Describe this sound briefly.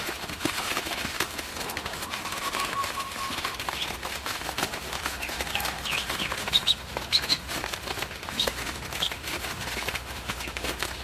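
A brood of Muscovy ducklings peeping: many short, high chirps overlapping throughout, with scattered soft clicks and rustles, over a low steady hum.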